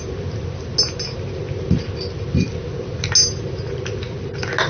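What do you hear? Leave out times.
A cat eating from a shallow ceramic dish: quiet, scattered clicks and clinks against the bowl.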